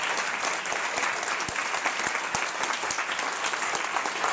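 Crowd of guests applauding steadily, a dense patter of many hands clapping.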